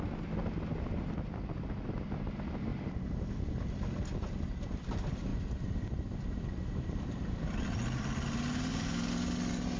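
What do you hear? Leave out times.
Twin-turbo Rover 3.9 V8 in an off-road buggy, driven hard on a dirt track.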